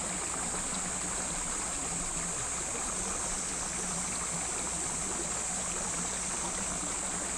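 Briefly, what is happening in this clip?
Mountain stream water rushing and splashing steadily over rocks, with a constant high-pitched shrill running above it.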